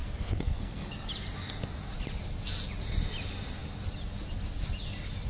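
Outdoor ambience: a steady high insect drone with a few short bird chirps, over a low rumble of wind on the microphone.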